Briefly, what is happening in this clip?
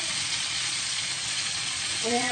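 Chicken and vegetable shashlik skewers sizzling steadily as they fry in a black pan.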